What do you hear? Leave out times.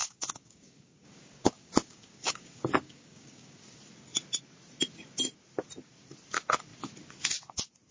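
Irregular clicks and taps of small lidded plastic food containers being handled, opened and set down, with a small spoon scooping and scraping powder inside them.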